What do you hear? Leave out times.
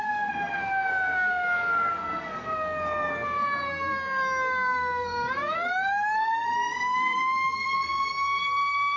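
Fire truck's Federal Q mechanical siren screaming.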